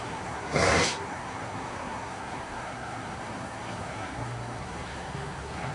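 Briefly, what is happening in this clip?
Roadside traffic noise.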